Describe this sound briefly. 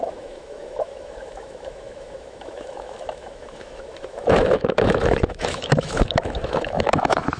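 Water heard through an action camera underwater: a muffled steady hum.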